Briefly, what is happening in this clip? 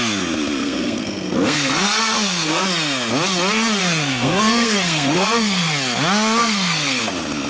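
Husqvarna 560XP two-stroke chainsaw cutting into a tree trunk: it runs at high speed in the cut.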